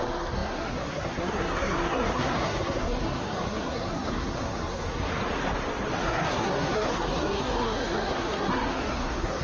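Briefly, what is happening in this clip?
Small, choppy lake waves breaking and foaming on a shallow shore.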